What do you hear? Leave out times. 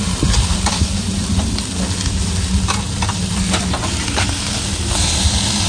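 Meat skewers and kefta sizzling on a charcoal grill, with scattered sharp clicks of the metal skewers knocking against the grate as they are turned, over a low steady rumble.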